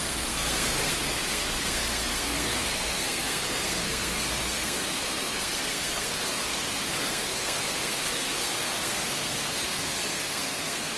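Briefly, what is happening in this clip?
Heavy monsoon rain pouring down in a steady, dense hiss.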